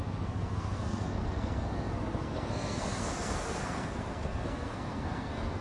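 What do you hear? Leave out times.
Steady road traffic.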